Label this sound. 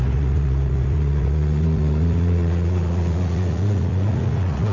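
motorcycle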